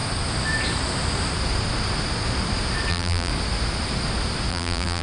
桃米巷, 桃米里, Taiwan - Birdsong
Birds call, The sound of water streams